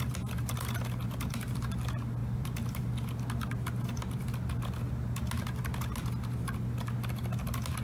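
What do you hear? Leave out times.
Continuous fast typing on a mechanical keyboard fitted with Gazzew Boba U4 silent tactile switches (68 g springs): a rapid, uneven stream of short key clicks, over a steady low hum.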